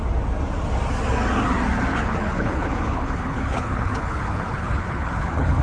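Road traffic: a car passing by, its noise falling in pitch as it goes by, over a steady low rumble.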